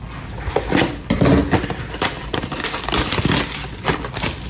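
Trading cards and their packaging handled by hand: a quick run of sharp clicks and taps with crinkling rustles, starting about half a second in.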